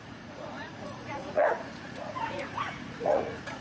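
A dog barking twice, once about one and a half seconds in and again a little before the end, over faint background talk.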